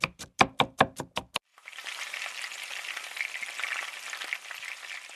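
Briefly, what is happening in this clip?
A kitchen knife chops quickly on a cutting board, about nine strokes.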